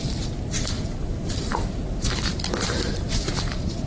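Gloved hands in exam gloves faintly rustling and crinkling close to the microphone, with a few soft, scattered crackles.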